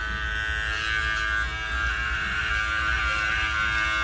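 Electric dog grooming clipper with a 10 blade running with a steady buzzing hum.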